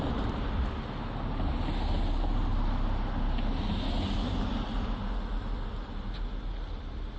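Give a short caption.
A car driving past on the street.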